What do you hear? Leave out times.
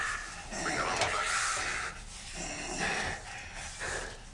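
A man's heavy breathing and low, muffled voices in a cramped space.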